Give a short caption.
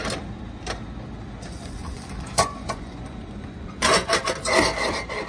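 Knocks, clatters and scrapes from the metal delivery hatch of a retro noodle vending machine as its hinged flap is worked and a bowl of udon is taken out.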